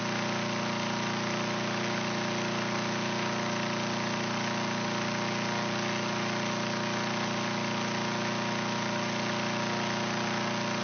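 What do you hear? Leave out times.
Harbor Freight 212cc Predator single-cylinder four-stroke engine turning a direct-drive 36x10 paramotor propeller, running steadily at high revs on a static thrust test.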